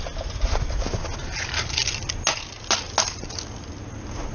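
Three sharp knocks about a third of a second apart from a chopped-up metal disk drive and a tomahawk being handled, with a short click at the start and a faint rustle shortly before the knocks.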